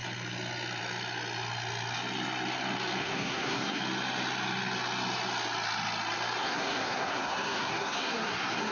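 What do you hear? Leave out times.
Swaraj farm tractor diesel engines running steadily under load, hauling sand-laden trailers through shallow river water, with water splashing around the wheels.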